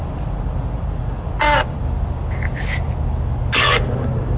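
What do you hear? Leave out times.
Necrophonic ghost-box app playing through a phone's speaker.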